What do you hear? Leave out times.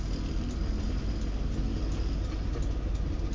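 DKW Vemag Belcar's two-stroke three-cylinder engine running as the car drives, heard from inside the cabin together with road noise.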